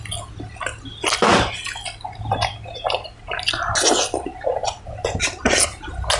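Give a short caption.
Close-up wet chewing and lip smacking of rice and pork curry eaten by hand, with fingers squishing and mixing rice on a steel plate, in many short irregular smacks.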